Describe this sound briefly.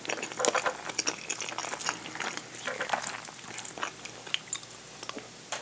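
Close-miked eating: wet chewing and many small mouth clicks of a person eating curry and rice, with a wooden spoon scooping against the ceramic bowl.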